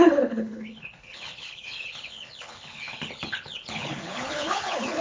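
Young australorp chickens peeping and clucking, many short high chirps with some lower warbling calls, opening with one loud falling call.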